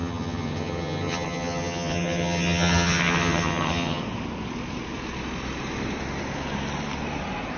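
A car passing by: engine and tyre noise swell to a peak about two and a half seconds in, then fade, over steady street traffic noise.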